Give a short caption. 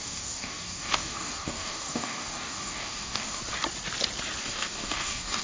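Hoofbeats of a Quarter Horse gelding moving under saddle on grass and dirt: scattered, irregular soft thuds over a steady hiss.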